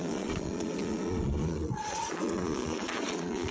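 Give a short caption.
Multi-axle RC crawler truck's electric drive motor and gearing whining steadily as it crawls over concrete slabs, with knocks and clicks of wheels and chassis on the concrete.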